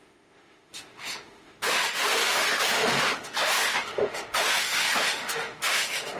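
Aluminium foil tented over a roasting turkey breast crinkling and rustling in quick irregular bursts as it is handled, starting about one and a half seconds in after a near-silent start.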